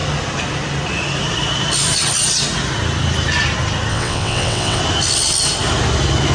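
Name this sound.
metal squeak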